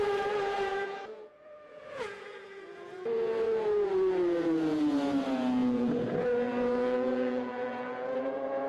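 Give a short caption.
Kawasaki ZX-6R race bike's inline-four engine through an Akrapovič race exhaust, running at high revs on full throttle as it passes at speed, over several edited passes. The pitch falls as the bike goes by and climbs again as it revs through the gears.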